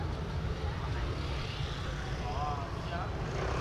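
Loud, steady low rumble of outdoor street noise, with short voice-like calls rising and falling in the second half.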